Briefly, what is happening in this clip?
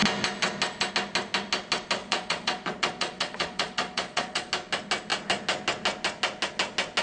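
Slag being knocked off a fresh 7018 stick-weld bead on steel angle with a chipping hammer and scrubbed with a steel wire brush.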